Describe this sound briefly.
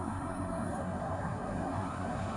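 A 2008 Ford F450's 6.4L V8 turbo diesel running.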